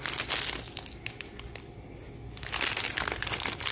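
Crinkling of a plastic snack-mix bag as it is handled and turned over, in uneven flurries that are thickest shortly after the start and again about three seconds in.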